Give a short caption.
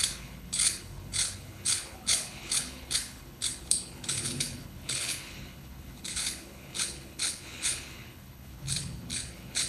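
Scissors snipping repeatedly through a lock of wet hair.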